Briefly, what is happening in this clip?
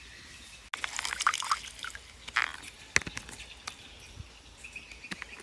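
Halved limes squeezed in a plastic hand-held citrus press.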